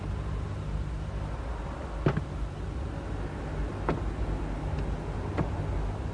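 A few short clicks and ticks from hands working on a car's wiring loom under the dashboard, the sharpest about two seconds in, over a steady low hum.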